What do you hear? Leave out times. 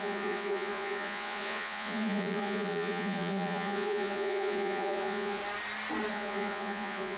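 Electric orbital sander running steadily as it is worked over the plywood cabinet panels, a constant motor hum that wavers slightly in pitch as the pad is pressed and moved on the wood.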